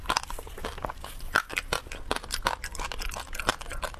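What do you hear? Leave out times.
A person biting and chewing a frozen slab of shaved ice. A dense, unbroken run of crisp cracks and crunches.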